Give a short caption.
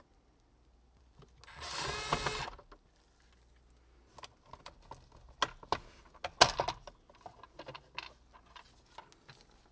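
A power drill running in three short bursts, among clicks and knocks of tools and parts being handled.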